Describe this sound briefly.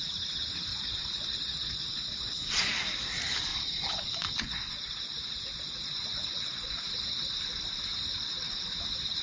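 Japanese catfish feeding at the water surface.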